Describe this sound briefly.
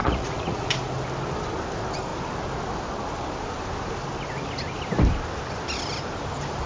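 Outdoor ambience by a rail line.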